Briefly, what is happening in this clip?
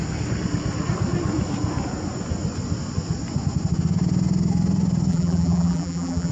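Steady high-pitched insect chorus.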